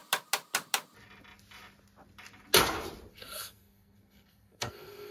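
Five quick sharp knocks, about five a second, then a faint low hum; about three seconds in a loud clattering crash that dies away over a second.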